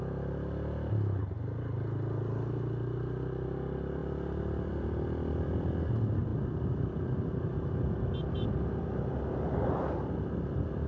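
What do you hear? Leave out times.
Yamaha YBR125 single-cylinder motorcycle engine running under way, its note slowly climbing and falling several times with speed.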